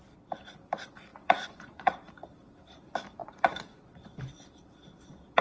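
Wooden rolling pin working a small clay slab on a wooden board: a string of sharp, irregular wooden knocks and clicks, about ten in all, the loudest about one and a half, three and a half and five and a half seconds in.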